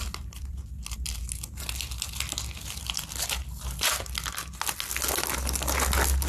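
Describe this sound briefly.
A paper-and-plastic sterile packet being peeled and torn open by hand, with the plastic crinkling and crackling.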